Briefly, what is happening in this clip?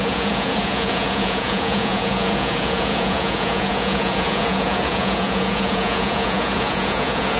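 Pressure washer engine running steadily, with the hiss of water jetting from a surface cleaner onto concrete.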